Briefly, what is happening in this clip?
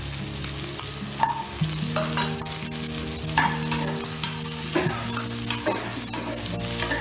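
Chopped vegetables frying and sizzling in an aluminium pressure cooker while a steel ladle stirs them, with frequent sharp scrapes and knocks of the ladle against the pot.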